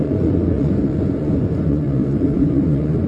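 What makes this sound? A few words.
potter's wheel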